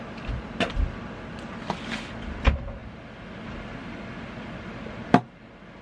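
Steady background hum with a few knocks and thumps of things handled on a desk, the sharpest about five seconds in.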